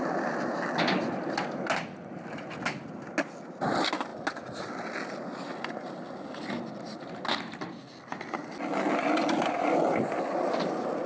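Skateboard wheels rolling over a concrete rink surface, a steady rolling rumble broken by sharp clacks of the board now and then. The rumble gets louder about nine and a half seconds in.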